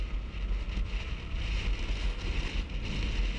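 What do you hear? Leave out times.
Steady wind rush and buffeting on the microphone while a motorcycle is being ridden, with the motorcycle's engine running underneath.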